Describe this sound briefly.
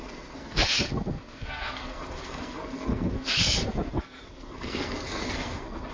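Mountain bike riding down a dirt singletrack, heard from a camera on the rider: a steady rumble of tyres and wind on the microphone.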